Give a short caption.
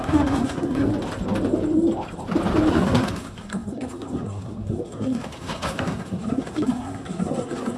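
Several domestic pigeons cooing, their low warbling coos overlapping one another without a break.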